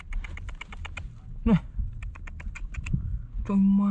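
Fingers scraping and raking through dry, stony soil: a quick run of small clicks and crunches of grit and pebbles, dying away about three seconds in.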